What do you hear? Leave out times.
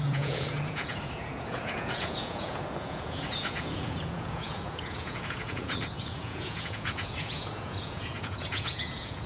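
Small birds chirping repeatedly, short falling and rising calls throughout, over a low background hum.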